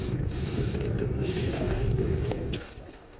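Fishing boat's engine running with a low rumble, then cutting out suddenly about two and a half seconds in, leaving only faint background noise.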